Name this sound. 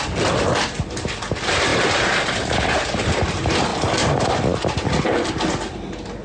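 handling noise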